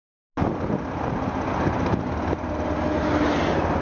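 Motorcycle riding along a road: a steady mix of engine and wind noise, starting abruptly about half a second in.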